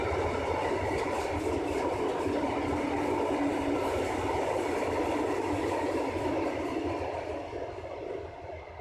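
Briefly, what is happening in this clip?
Long freight train of tank wagons passing close by.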